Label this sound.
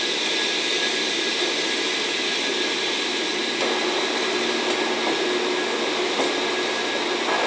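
train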